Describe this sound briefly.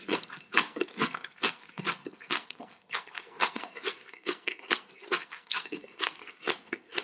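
Close-miked eating: steady crunching and chewing of spicy cabbage kimchi and black bean noodles (jajangmyeon), in dense irregular bites.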